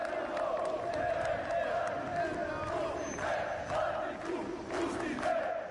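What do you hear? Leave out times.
A large crowd of marchers chanting together in a loud, sustained unison.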